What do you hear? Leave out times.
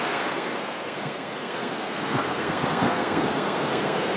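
Small waves breaking and washing up a sandy shoreline.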